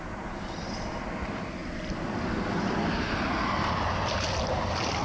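A hooked zander splashing and thrashing at the water's surface as it is reeled in to the side of a rowboat. The splashing builds through the second half, with several sharp splashes near the end.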